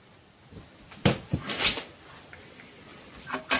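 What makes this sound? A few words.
stamp block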